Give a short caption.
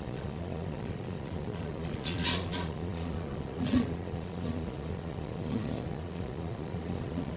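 A steady low hum, with brief handling noises of the kettle's heating element being fitted.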